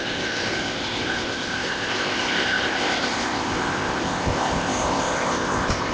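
Street traffic noise: a motor vehicle passes along the road, its engine growing louder toward the middle and easing off near the end, with one brief knock just after the loudest point.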